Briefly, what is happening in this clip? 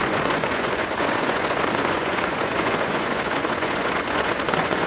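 Heavy rain falling steadily in a downpour, pattering on wet rock and pool water.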